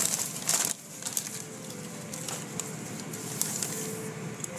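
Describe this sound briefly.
Automatic tunnel car wash heard from inside the car: a steady rumble of machinery with the wet cloth curtain strips brushing over the car.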